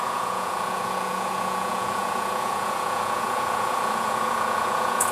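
Varian turbo pump cart running, its turbomolecular pump spun up and pumping down: a steady high whine over a low mechanical hum, getting slightly louder.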